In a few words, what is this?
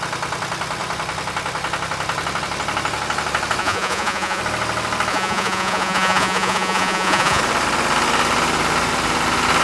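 model engine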